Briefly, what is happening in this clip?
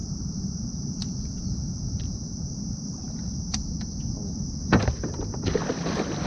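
Steady high-pitched insect chorus over a constant low rumble.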